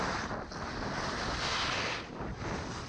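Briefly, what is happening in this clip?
Wind buffeting an action-camera microphone at skiing speed, a steady low rumble, with skis hissing and scraping over tracked, wind-packed snow.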